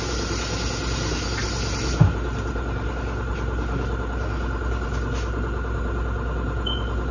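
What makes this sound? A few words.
kitchen clatter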